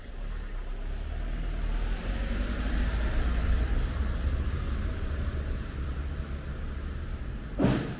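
A motor vehicle passing close by on a wet street: a low engine rumble and tyre hiss that swell and then ease off. About seven and a half seconds in, a single sharp thump.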